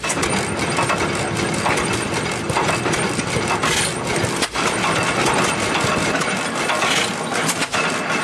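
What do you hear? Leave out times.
Sears Economy 9 hp hit-and-miss engine running, with a steady clatter from its valve gear and igniter.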